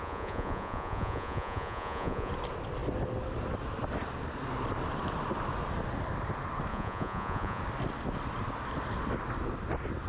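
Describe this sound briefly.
Steady city road traffic heard from a moving bicycle, with wind rustling on the microphone.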